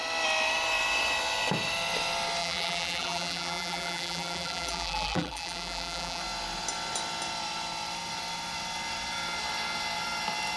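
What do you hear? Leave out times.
12-volt, 5 rpm DC gearmotor running steadily with a whine, turning a one-inch auger bit that pushes dry dog kibble through a plywood feeder, with scattered sharp clicks of kibble catching and dropping.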